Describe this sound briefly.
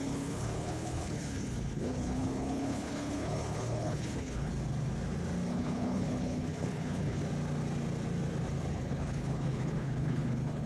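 The 390 cubic-inch S-code V8 of a 1967 Ford Mustang, heard from inside the cabin while driving.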